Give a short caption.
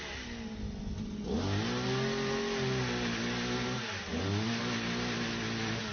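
Small engine of a multi-tool pole chainsaw idling.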